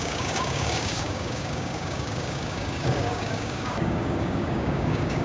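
Car assembly plant floor noise: a steady mechanical hum with scattered clicks and one sharp knock about three seconds in, a little louder after about four seconds.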